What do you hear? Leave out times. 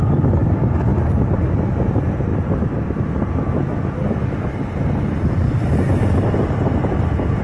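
Steady road and engine noise of a moving vehicle carrying the microphone along a paved street, with wind rumbling on the microphone.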